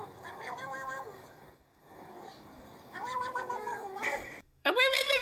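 Domestic cat meowing in three long, drawn-out calls. The last starts about four and a half seconds in and is the loudest.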